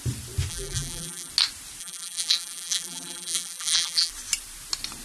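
Plastic Rubik's cube pieces clicking as they are pressed back into the cube one by one while it is put back together after being greased with soap. A few soft knocks come first, then about four sharp clicks spread over the next few seconds.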